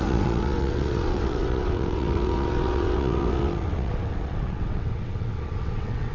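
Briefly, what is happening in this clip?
Arctic Cat Wildcat 1000X side-by-side's V-twin engine running under load, its pitch climbing and dropping several times as it revs up and backs off. A steady low rumble runs underneath.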